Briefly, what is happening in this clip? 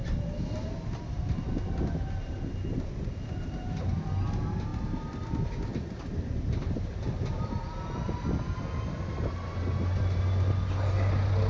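Electric beach tram on the move: a whine from its drive that rises in pitch several times as it picks up speed, over a steady low hum, road noise and scattered knocks and rattles.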